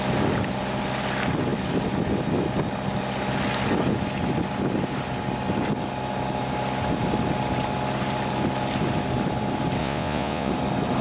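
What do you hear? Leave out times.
A sailing yacht's engine running steadily while motoring under way, a constant hum.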